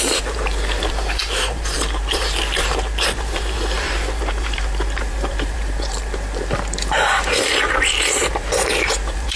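Close-up eating sounds: biting into and chewing a spicy, sauce-covered rolled meat. There are louder bursts of biting right at the start and again from about six and a half to eight and a half seconds in, with smaller wet chewing clicks between.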